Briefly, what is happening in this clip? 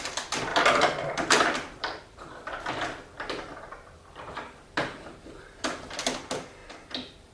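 Irregular clicking and clattering from a marble run built of Duplo blocks.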